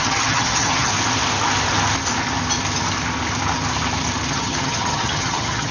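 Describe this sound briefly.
Flour-coated chicken drumsticks deep-frying in hot oil in a pan, a steady sizzle and bubbling.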